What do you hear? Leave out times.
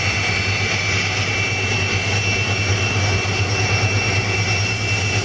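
Continuous jet turbine whine from a Boeing 747-400F freighter on the ground, with steady high-pitched tones over a rushing noise.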